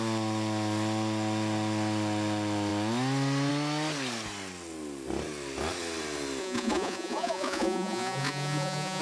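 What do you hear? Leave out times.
Two-stroke chainsaw at full throttle bucking a hickory log, cutting hard with a chain that is not sharp, its engine note sagging and recovering under the load.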